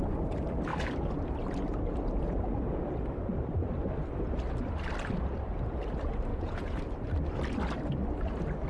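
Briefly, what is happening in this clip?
Underwater water sound.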